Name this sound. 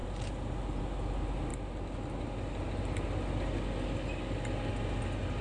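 freight train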